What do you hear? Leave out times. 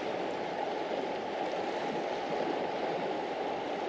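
River current flowing steadily past, a constant wash of moving water.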